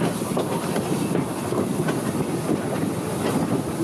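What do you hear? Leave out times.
Railway carriage running along the track: a steady rumble of wheels on rail with scattered clicks and knocks.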